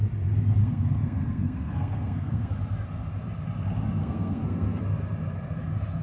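An engine idling with a steady low hum and outdoor crowd noise behind it.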